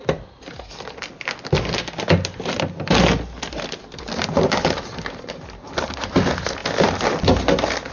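Plastic vapor-barrier film being peeled off the inside of a truck door, crinkling and crackling as it pulls away, with scattered knocks and one sharper thunk about two and a half seconds in.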